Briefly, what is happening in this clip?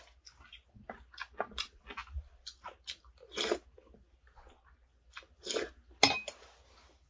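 Close-up chewing and crunching of a mouthful of crisp pan-fried thin-sliced pork belly, in irregular wet clicks and crunches.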